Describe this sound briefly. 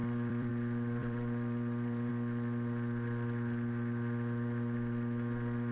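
Motor and propeller of a BlueWing RC flying wing in flight, heard close up from the camera mounted on the airframe.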